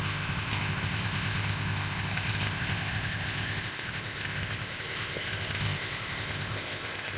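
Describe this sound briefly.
Swaraj 744 FE tractor's three-cylinder diesel engine running under load as it pulls a heavily loaded trailer.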